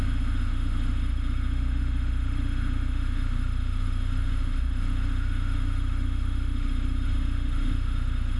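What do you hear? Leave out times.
Align T-REX 800E electric RC helicopter hovering: a steady high-pitched brushless-motor whine over a heavy low rumble of rotor wash, heard from on board.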